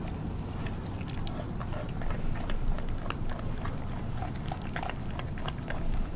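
Doberman chewing raw pork skin: a quick, uneven run of short wet smacks and clicks starting about half a second in.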